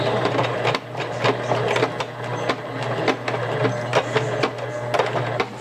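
Singer Heavy Duty sewing machine running and stitching through fabric: a steady motor hum with rapid needle clatter, stopping near the end.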